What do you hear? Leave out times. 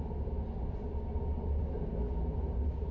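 BART Rohr B2 rapid-transit car running, its Adtranz 1507C traction motors whining over the rumble of wheels on rail.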